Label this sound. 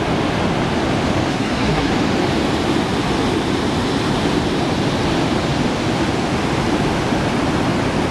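dam water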